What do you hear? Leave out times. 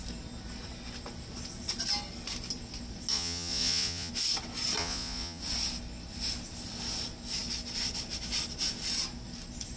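Metal pizza turning peel clinking and scraping against the stone floor and metal mouth of a pizza oven as the pizza is turned.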